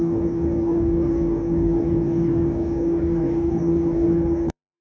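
Ship's machinery droning steadily on board, a strong low hum over a rumbling noise bed. It cuts off suddenly near the end.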